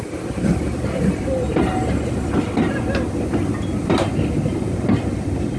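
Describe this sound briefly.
Steam railway sounds: first a train rolling past with sparse clicks and knocks over a low rumble.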